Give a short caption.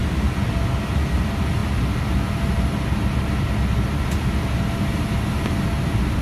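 Steady cabin noise of a Boeing 787-8 in flight, heard from a seat beside the wing: a deep even rumble of airflow and its GEnx-1B turbofan engines, with a few faint steady whining tones above it.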